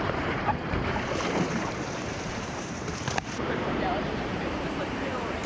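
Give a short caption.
Rushing whitewater of river rapids: a steady, even noise of churning water.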